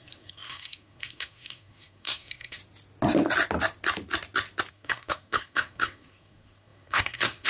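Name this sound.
knife scraping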